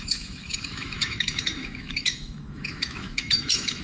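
Light metallic clicks and clinks of steel bolts, a stud and a nut being handled and turned by hand, in several quick clusters that are busiest near the end.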